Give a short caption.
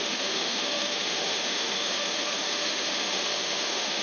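Ninja countertop blender running at full speed, blending ice and fruit into a shake.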